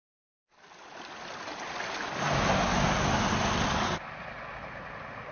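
Small waterfall splashing into a stream, a steady rush of falling water. It fades in about a second in, is loudest in the middle, then drops to a quieter rush.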